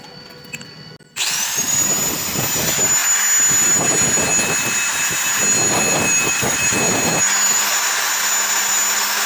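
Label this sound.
angle grinder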